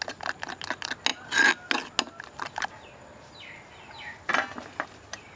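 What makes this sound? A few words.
spoon stirring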